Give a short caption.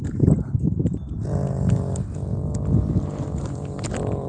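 A person's voice imitating racing car engines in long held tones while Cars die-cast toy cars are pushed along a play mat, with a few sharp clicks as the toys knock together.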